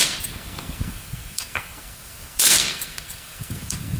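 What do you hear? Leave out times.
Five suppressed rifle shots from an LWRC M6A5 SPR in 5.56 firing 77-grain Black Hills OTM through a YHM Phantom 7.62 suppressor. Each shot is a sharp crack with a short decaying tail.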